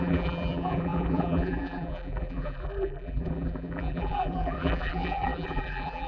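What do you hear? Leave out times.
Several voices shouting and calling over one another, some with long drawn-out yells: spectators urging on the players.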